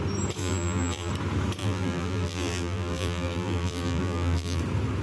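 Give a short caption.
An engine runs steadily underneath irregular metallic scrapes and clinks from a hand hoe digging into gravel and stones.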